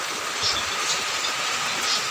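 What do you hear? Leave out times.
Steady rain falling on tarpaulin awnings and plastic sheeting, a constant hiss with a few sharp drip taps and a faint steady tone underneath.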